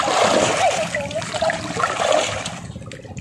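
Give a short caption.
Shallow seawater sloshing and splashing around people wading and working their hands in it, rising and falling in several surges.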